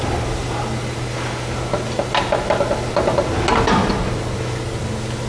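Steady low machine hum, with a quick run of sharp clicks and knocks between about one and a half and three and a half seconds in, as parts of a rigid box making machine are handled and adjusted.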